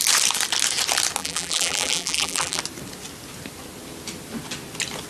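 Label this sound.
card pack wrapper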